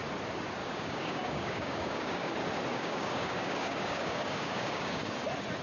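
Ocean surf washing up a sandy beach, swelling to its loudest a little past the middle and easing off near the end.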